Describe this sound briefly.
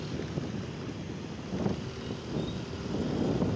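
Wind rushing over the microphone of a moving motorcycle, with its engine running underneath. The noise rises and falls unevenly.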